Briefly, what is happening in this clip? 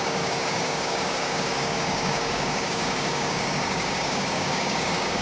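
Zing multi-head computerized embroidery machine stitching, running steadily.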